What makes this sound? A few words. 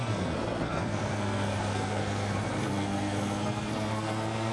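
motorcycle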